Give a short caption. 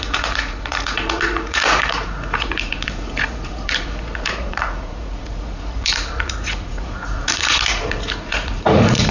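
Kinder Joy egg's plastic-foil wrapper and sealed lid crinkling and tearing as hands peel them off, in irregular clusters of sharp crackles with pauses between.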